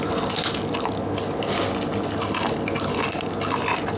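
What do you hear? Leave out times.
Jack Russell terrier chewing a raw turkey neck, the bone crunching and cracking in irregular sharp snaps and clicks.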